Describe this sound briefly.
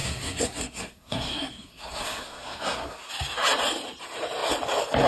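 Gloved hands handling a watch and its cardboard presentation box and fabric pillow: soft, irregular rustling and scraping.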